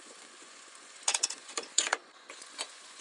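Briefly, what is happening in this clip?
Chicken pieces and onions sizzling in a nonstick frying pan as they are stirred with a silicone spatula, a steady hiss.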